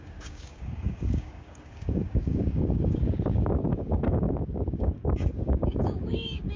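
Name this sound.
wind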